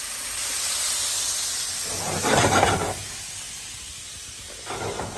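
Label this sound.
frying food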